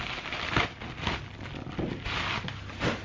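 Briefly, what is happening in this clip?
Rustling and crinkling of camera packaging and wrapping being handled as a new DSLR is unwrapped, in irregular bursts.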